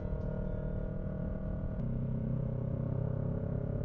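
Motorcycle engine running at a steady cruise, a steady drone over a constant rush of wind and road noise. The pitch sags slightly, and the lower engine note grows stronger about two seconds in.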